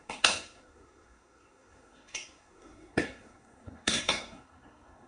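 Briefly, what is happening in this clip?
Sharp plastic clicks and knocks, about seven spread unevenly, from a hand working the detergent dispenser in the open door of a Whirlpool WFO3P33DLXUK dishwasher.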